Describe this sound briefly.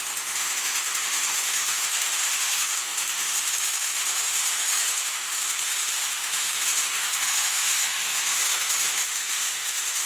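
N-gauge model train running on plastic track: a steady, high-pitched whirring rattle from its motor and wheels on the rails.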